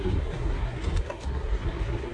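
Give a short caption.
Wind buffeting the handlebar-mounted action camera's microphone, mixed with the tyre rumble of a gravel bike rolling on tarmac: a steady, loud, low rushing noise.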